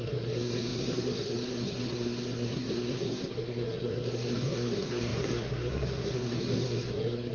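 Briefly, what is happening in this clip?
A bench motor switches on and runs steadily while a small metal part is scrubbed clean against a spinning wire wheel. The loud hissing scrub breaks off for short pauses several times as the part is lifted away and pressed back.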